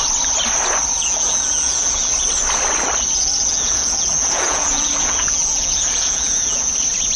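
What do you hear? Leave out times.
Forest ambience of a continuous high-pitched chorus of crickets.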